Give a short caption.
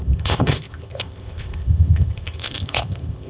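Water lapping against a small boat's hull, with a steady low rumble and a few brief splashes.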